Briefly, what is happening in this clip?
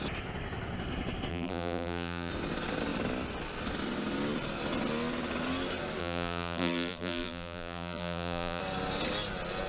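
Dirt bike engines heard from onboard, revving up and dropping back again and again as the bikes accelerate along the road.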